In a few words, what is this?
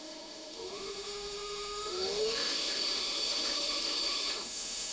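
electric motor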